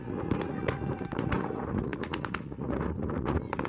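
Blank gunfire from reenactors' rifles: scattered single shots, then a fast machine-gun burst near the end.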